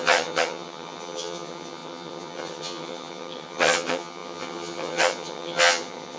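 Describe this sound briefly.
Hard knocks and clacks of batteries and parts being handled and set down during battery pack work.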